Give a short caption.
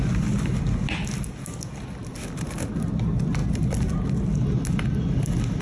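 Wet cleaning paste and foam crackling and fizzing in a bowl as paste is squeezed and a thin stream of liquid is poured over a soap bar, with scattered small clicks.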